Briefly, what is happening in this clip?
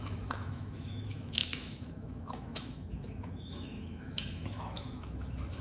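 Close-up mouth sounds of a person biting and chewing food eaten by hand, with scattered sharp crunches.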